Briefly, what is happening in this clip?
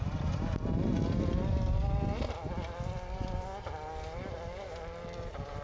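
Rally car engine accelerating hard on a gravel stage, its pitch climbing and dropping back at each gear change as it pulls away and fades into the distance.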